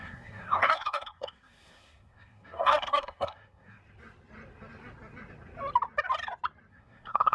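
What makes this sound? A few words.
turkey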